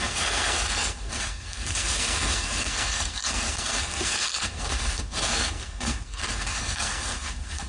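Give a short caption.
Plastic bubble wrap crinkling and rustling in irregular handfuls as it is folded around a muffin pan.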